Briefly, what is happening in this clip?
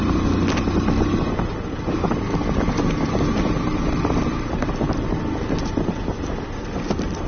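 Honda motorcycle engine running under the rider, mixed with wind and road noise.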